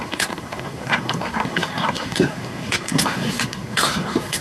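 Dry sticks and kindling snapping and crackling at a small wood cooking fire: irregular sharp cracks, most of them in the second half.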